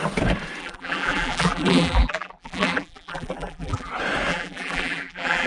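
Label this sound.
footsteps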